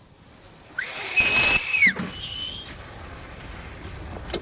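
A person's loud, piercing whistle, rising into one high note held for about a second, then a shorter, fainter wavering whistle right after. A whistle like this is the sort used to call someone from a distance.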